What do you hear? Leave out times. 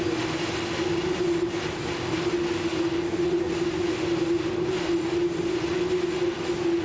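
Hurricane-force wind roaring with heavy rain driven against a window, and a steady low howl that holds roughly one pitch throughout.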